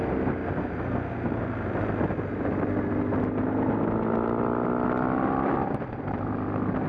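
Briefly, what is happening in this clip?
A vehicle engine running steadily.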